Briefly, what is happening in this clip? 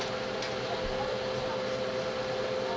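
A steady mechanical hum with one constant tone over a noisy whir, like a running appliance fan, with a few faint clicks.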